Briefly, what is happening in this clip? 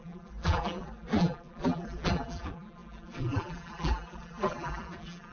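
Wooden ceiling boards knocking and clattering as they are handled, carried and lifted up against the ceiling joists: a series of irregular knocks and bumps, some sharper than others, over a faint steady hum.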